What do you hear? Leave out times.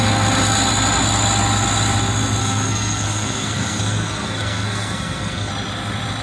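Diesel engine of a John Deere 9670 STS combine running steadily.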